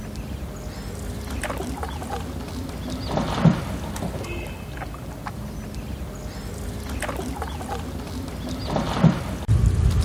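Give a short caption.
Canoe paddle strokes dipping quietly into calm river water.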